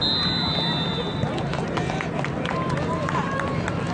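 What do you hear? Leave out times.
Voices of players and spectators calling out across an outdoor youth soccer field.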